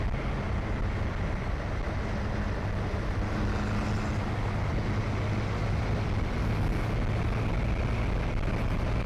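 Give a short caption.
Motorcycle riding at steady speed: heavy wind rush on the microphone over a steady engine drone.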